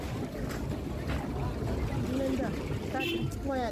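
Outdoor market ambience with a steady low rumble of wind on the microphone, and people's voices talking in the second half.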